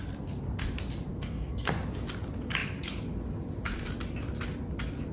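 Vegetable peeler shaving a wax crayon: faint, irregular short scraping strokes, a few a second.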